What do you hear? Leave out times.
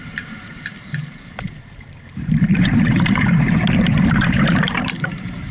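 Scuba diver breathing through a regulator underwater.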